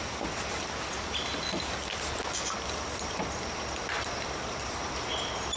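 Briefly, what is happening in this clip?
Scattered sharp clicks and light knocks from a climber's gear on a treetop ropes course: metal safety clips on the steel cables and wooden footholds and platform.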